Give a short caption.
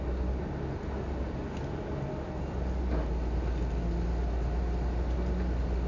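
Caterpillar 320B excavator's diesel engine running under load.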